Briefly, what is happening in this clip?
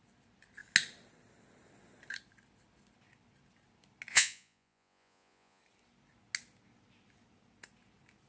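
Metal knife-shaped gas lighters clicking and clacking as they are handled and laid down on a table: two sharp metallic clicks, the first with a brief ring.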